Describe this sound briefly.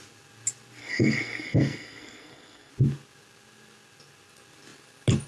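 Tarot deck being cut into piles and gathered on a cloth-covered table: a handful of soft, scattered taps as card stacks are set down and picked up.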